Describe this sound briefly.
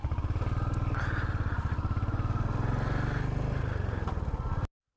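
Royal Enfield Hunter 350's single-cylinder engine running steadily under way, its firing strokes making an even pulse.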